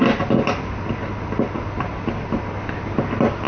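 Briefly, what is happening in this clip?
Light, scattered clicks and ticks of fingers handling a classical guitar string as it is pulled through the tie block of the bridge.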